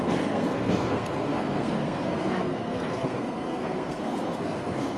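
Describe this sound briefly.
Alstom Citadis X05 light rail tram rolling slowly along street track, with scattered clicks over steady city street noise and indistinct voices of passers-by.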